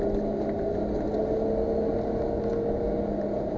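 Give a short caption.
Off-road vehicle's engine running steadily under load, its pitch rising and falling slightly, while it drives through shallow floodwater and ice.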